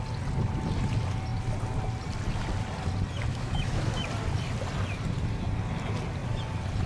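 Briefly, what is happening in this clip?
Motor engine running steadily under load with a faint hum above it, and wind buffeting the microphone.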